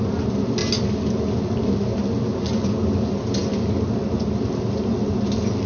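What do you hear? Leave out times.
Hotteok (Korean sweet filled pancakes) sizzling steadily as they fry in shallow oil on a flat griddle, over a steady low hum. Scattered sharp clicks and scrapes come from metal tongs pressing and turning the pancakes.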